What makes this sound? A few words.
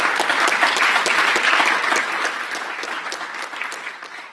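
applause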